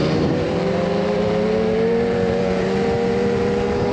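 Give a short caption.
BMW S1000RR inline-four with a full Akrapovič exhaust under hard acceleration.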